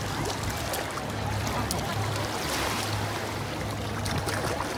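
Steady rush of water with a constant low hum underneath and a few faint clicks.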